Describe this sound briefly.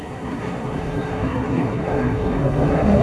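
The Batwing's jet-engine rumble swells up out of silence and grows steadily louder as the aircraft approaches.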